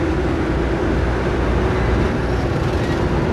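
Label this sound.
passenger train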